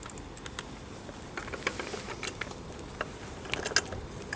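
Light, irregular clicks and rattles from a small child's bicycle being pedalled slowly over tarmac, the clicking thickening about three and a half seconds in.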